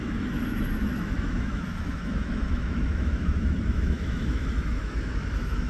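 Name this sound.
tram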